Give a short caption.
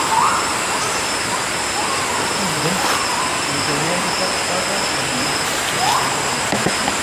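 Shallow forest stream running over rocks, a steady loud rush of water.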